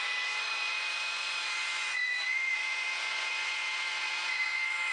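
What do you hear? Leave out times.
Stand-on commercial leaf blower running at full throttle: a loud, steady high-pitched fan whine made of several held tones, wavering only slightly in pitch.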